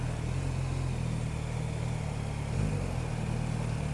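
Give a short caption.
Suzuki GSX-S1000GT's inline-four engine running at low, fairly steady revs as the bike trickles along in traffic.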